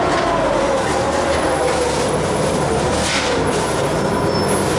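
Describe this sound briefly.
Interior running noise of a 1997 Neoplan AN440 CNG transit bus heard from the passenger cabin.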